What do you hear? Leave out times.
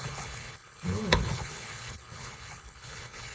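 A creamy tomato sauce sizzling in a pan while it is stirred, with a few sharp clinks of the stirring utensil against the pan.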